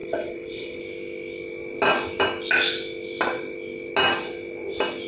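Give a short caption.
A wooden spoon pushing boiled potato pieces off a plate into a glass bowl: about ten light knocks and clinks of spoon and plate against the bowl.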